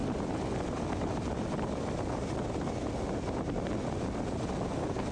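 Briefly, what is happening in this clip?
Steady road and wind noise of a car driving, a constant low rumble with wind buffeting the microphone.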